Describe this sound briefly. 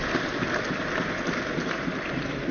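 Audience applauding.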